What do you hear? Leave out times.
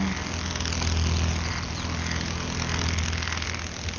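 Dragonfly wings whirring as it hovers: a steady, low, propeller-like buzzing drone, with faint higher notes repeating over it.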